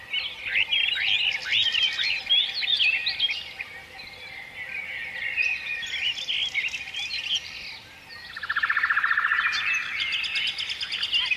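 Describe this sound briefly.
Several songbirds chirping and twittering continuously in quick, high, overlapping phrases.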